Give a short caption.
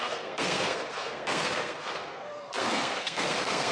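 Semi-automatic AR-style rifle fired in single shots, each with a trailing echo. One shot comes right away.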